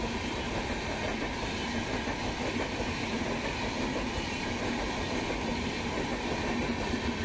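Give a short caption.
Passenger train coaches running past at speed: a loud, steady rumble and rattle of wheels on the rails.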